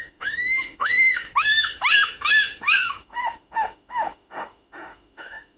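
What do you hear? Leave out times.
Newborn red Shiba Inu puppy whimpering and squeaking.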